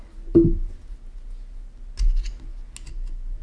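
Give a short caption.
Small clicks and knocks of a brushed RC motor being handled, its loose end bell turned around on the motor can and its wires shifted.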